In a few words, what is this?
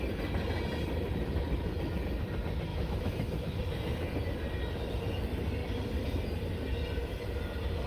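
freight train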